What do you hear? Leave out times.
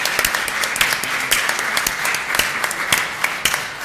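Audience applauding.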